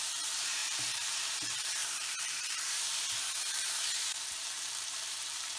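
Marinated chicken pieces sizzling in hot oil and onion masala in a nonstick wok as they are stirred with a wooden spatula: a steady frying hiss.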